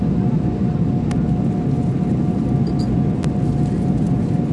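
Airliner cabin noise in flight: a loud, steady low rumble of engines and rushing air with a thin steady tone above it, and a couple of faint clicks.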